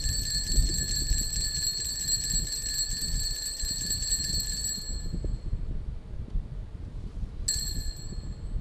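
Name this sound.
altar bell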